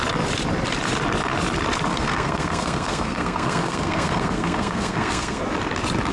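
Steady rumble of a moving train, with many light clicks and knocks over it.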